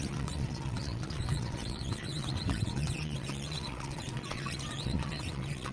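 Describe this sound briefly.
Wind rumbling steadily on the microphone.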